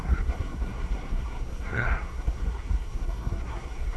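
Brief snatches of people talking in a raft, their words indistinct, near the start and again about two seconds in, over a steady low rumble.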